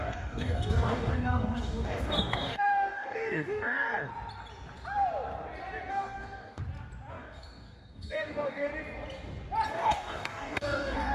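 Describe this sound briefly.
Basketball bouncing on a hardwood gym floor during play, with players' shouts and voices echoing in the large hall.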